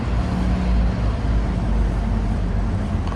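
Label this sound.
motor vehicle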